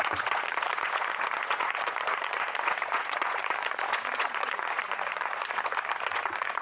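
A crowd applauding: many hands clapping in a dense, steady patter that fades a little near the end.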